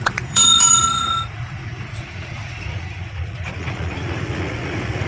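Goods lorry's engine and road noise running steadily, heard inside the cab. Near the start come two sharp clicks, then a loud bell-like ring that fades out within about a second.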